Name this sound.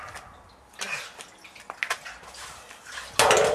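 beer keg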